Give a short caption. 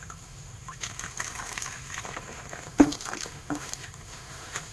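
Water dripping and sloshing as young eels are scooped from a bucket with a plastic basket and tipped into a pond among water hyacinth.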